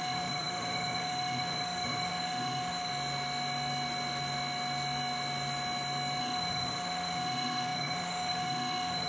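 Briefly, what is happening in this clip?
HumminGuru ultrasonic vinyl record cleaner running its drying cycle, with the record slowly turning: a steady whine made of several high tones over a low hum that pulses evenly.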